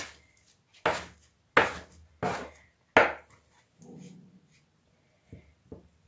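Dough being cut into portions on the work surface: six sharp knocks of a blade chopping through the dough onto the table, a bit under a second apart, then a soft rustle and a few light taps.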